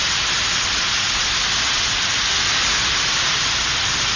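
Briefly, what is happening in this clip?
Fire sprinkler head discharging water during a flow test, a steady, even hiss of spray.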